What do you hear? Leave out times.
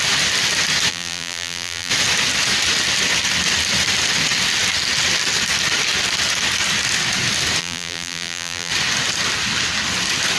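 Model freight train rolling past on its track: a steady rattling hiss of small metal wheels running over the rails and joints, dense with fine clicks.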